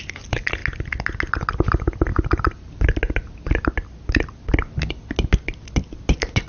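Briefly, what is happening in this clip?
ASMR mouth sounds made right up against a microphone: a quick, irregular run of wet tongue and lip clicks, pops and smacks.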